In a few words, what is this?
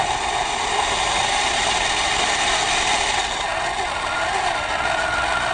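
RC tank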